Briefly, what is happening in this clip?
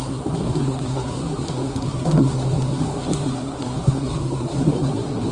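Rain falling on a Renault Zoe electric car, heard from inside the cabin, over a steady low hum from the moving car, with scattered faint ticks of drops.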